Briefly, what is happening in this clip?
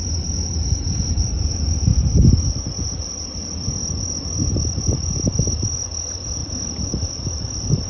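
Crickets chirping in a steady, continuous high-pitched trill, with close, irregular low rustling and bumps of handling near the microphone.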